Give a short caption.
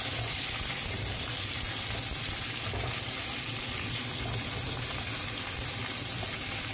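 Pieces of pre-cooked wagyu oxtail sizzling in hot oil in a wok: a loud, steady frying hiss.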